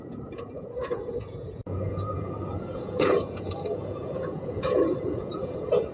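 Water balloons bursting under a rolling tyre, with splashes of water. There are several sharp pops: the loudest is about halfway in, another comes a second and a half later, and two smaller ones follow near the end.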